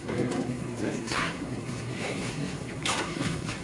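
Classroom room sound: a steady low hum under faint background chatter, broken by two short sharp sounds, one just over a second in and one about three seconds in.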